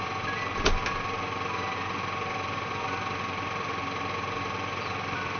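A steady machine drone, like a small engine running, with one sharp knock about half a second in.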